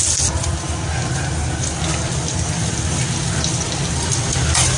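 Onions and garlic frying in butter in a steel frying pan, a hissing sizzle that drops to a quieter bubbling about half a second in. Two sharp clicks come near the end.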